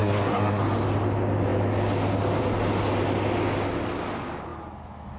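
A heavy road train's diesel engine droning steadily with tyre and road noise, fading away near the end.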